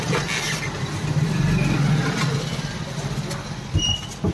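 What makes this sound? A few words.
street traffic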